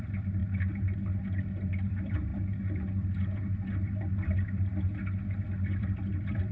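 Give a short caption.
250 hp Evinrude two-stroke V6 outboard driving an aluminium boat under way.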